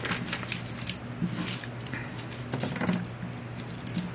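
Beads of a necklace and loose costume jewelry clicking and jangling as they are handled, in irregular clusters of small clicks that thin out near the end.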